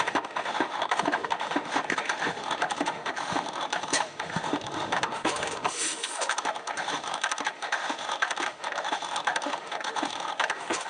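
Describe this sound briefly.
Economy 4 HP hit-and-miss gas engine and its chain-and-sprocket drive running, with a fast, steady mechanical clatter.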